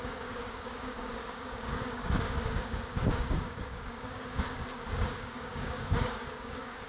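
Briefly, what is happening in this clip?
A swarm of honeybees buzzing in a steady, dense hum.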